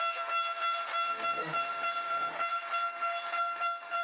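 Spectator's air horn blown on one steady note for about five seconds, over sharp claps repeating a few times a second, as the crowd greets a try.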